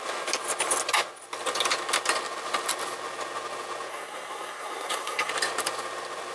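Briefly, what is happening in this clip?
Plastic needles of an LK150 knitting machine clicking as knitting is hooked onto them by hand with a latch tool.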